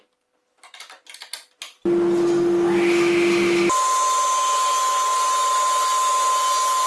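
A few faint scattered metallic clicks as a wrench works the bolts of a steel folding-shelf bracket. About one and a half seconds in, a steady hiss with one held tone starts abruptly, and it shifts suddenly to a higher held tone about three and a half seconds in.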